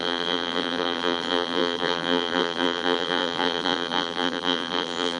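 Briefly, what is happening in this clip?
Freight cars (tank cars and covered hoppers) rolling past.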